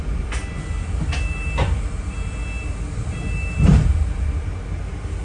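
Interior of a double-decker bus: a steady low engine and road rumble with several sharp knocks and rattles, the loudest about four seconds in. A high steady tone sounds three times in the middle.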